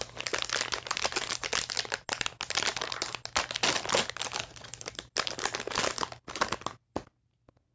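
Shiny foil toy packaging crinkling and tearing as it is pulled open by hand: a dense run of crackles with a few short breaks, stopping about seven seconds in.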